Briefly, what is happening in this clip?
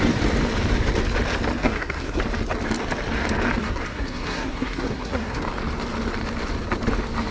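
Mountain bike riding fast down a rough trail: continuous tyre roar, rattling and wind buffeting on the microphone, with a steady low hum underneath.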